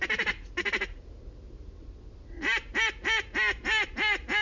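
Hand-blown goose call imitating geese: a few short honks at the start, then after a pause of about a second and a half a fast run of clucking notes, about three a second, each rising and falling in pitch.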